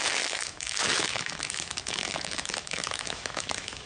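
Clear plastic bag crinkling as hands squeeze the squishy toy sealed inside it, loudest in the first second and a half, then dying down to lighter rustling.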